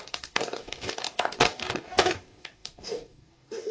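Handling noise close to the microphone: a rapid run of clicks, crinkles and rustles, as of packaging and the camera being handled. It thins out after about three seconds, and a short low murmur comes near the end.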